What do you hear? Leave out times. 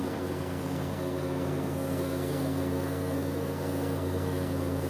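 Airboat's engine and aircraft-style propeller running loud and steady while the boat travels across the marsh.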